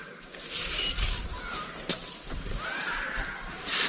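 Snow crunching and scraping in a few short bursts as a hand and a sneaker dig into a hard-packed snowbank, with one sharp click about two seconds in.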